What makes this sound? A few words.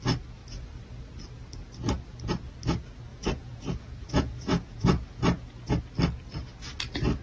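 dip pen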